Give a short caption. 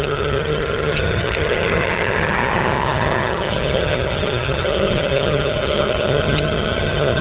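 Wind rumbling on a bike-mounted action camera's microphone while riding.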